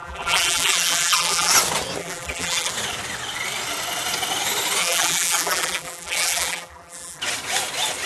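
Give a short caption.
Radio-controlled car's motor whining in several bursts of throttle, its pitch rising and falling as it speeds up and slows, over wet, slushy pavement.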